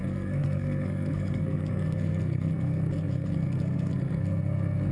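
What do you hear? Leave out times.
ATV engine running while riding.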